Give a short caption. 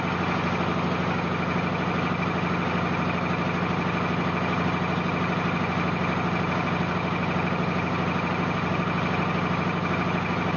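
Single-cylinder stationary diesel engine idling steadily while it warms up.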